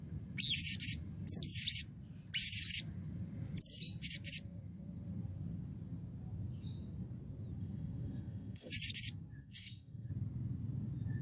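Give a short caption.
Male blue-crowned hanging parrot giving short, sharp, high-pitched chirps in quick runs of two to six, with pauses between.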